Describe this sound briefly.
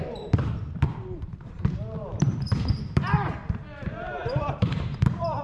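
Indoor volleyball play in a large gym: repeated sharp slaps of the ball off players' hands and arms, with short squeaks and players calling out between hits, echoing in the hall.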